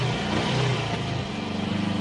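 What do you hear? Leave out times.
Car engine running with road noise, heard from inside the cabin of a moving vehicle.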